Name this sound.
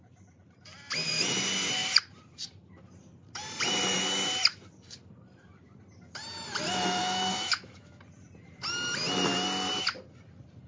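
drill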